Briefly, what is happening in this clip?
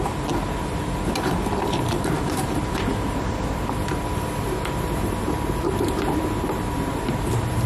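Light clicks and taps of small plastic and metal parts being handled as a coil-spring shock absorber is fitted to a 3D-printed RC car's rear axle.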